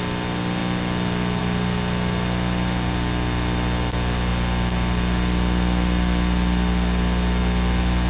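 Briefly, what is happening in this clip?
Steady electrical mains hum, a stack of constant tones with a light hiss of static and no other sound.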